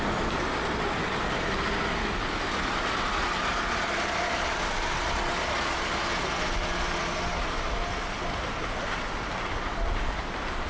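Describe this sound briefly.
City street traffic.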